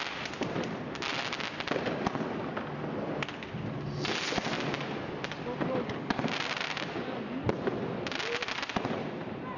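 Fireworks and firecrackers going off all around in quick succession: a continuous crackle of bangs and pops, with a few stretches of hissing.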